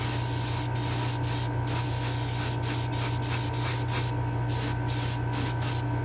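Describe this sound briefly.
Paint spraying in many short hissing bursts as a small diecast van body is coated white, over a steady low hum.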